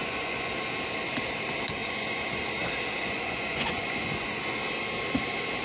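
Steady low hiss with a faint hum, broken by a few small, sharp clicks of pliers being handled around the plastic spa plumbing.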